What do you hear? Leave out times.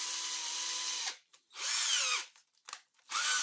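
A few light clicks and taps.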